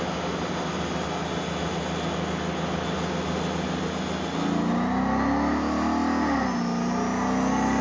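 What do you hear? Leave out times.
Ford Mustang engine and exhaust running on a chassis dyno.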